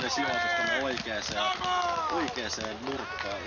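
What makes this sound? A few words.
cheering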